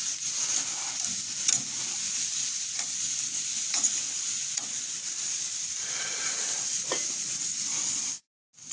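Asparagus sizzling in a perforated metal grill basket on a hot grill while it is stirred with metal tongs, giving a few light clicks of metal on metal. The sound cuts out briefly near the end.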